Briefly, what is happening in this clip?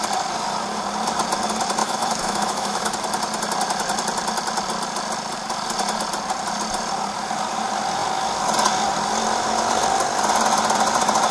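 2008 KTM 300 EXC's two-stroke engine running at low trail speed, a rapid pulsing buzz.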